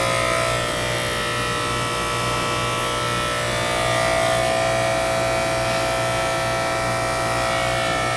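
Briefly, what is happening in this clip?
Electric hair clippers buzzing steadily as they shave a head down to stubble, the pitch wavering slightly as the blade moves over the scalp.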